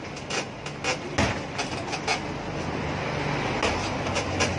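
Two kicks landing on a hanging heavy punching bag: two sharp smacks about two and a half seconds apart, with a few lighter knocks between them.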